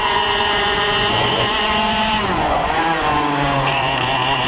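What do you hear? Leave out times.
X30 Junior 125cc two-stroke kart engine at racing speed, its pitch climbing steadily as it revs out.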